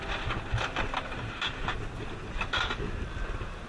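Gashapon capsule-toy machine being worked by hand: its knob is turned and the plastic capsule drops out, giving a handful of separate sharp plastic clicks and knocks over a steady low background hum.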